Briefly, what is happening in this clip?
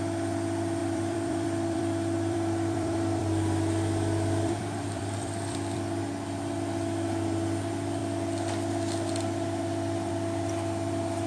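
Mini excavator's diesel engine running steadily with a constant hum.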